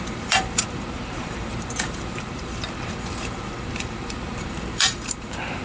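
Two sharp clicks about four and a half seconds apart, with a few faint ticks between them: small plastic model-kit parts and tools being handled on a hobby workbench.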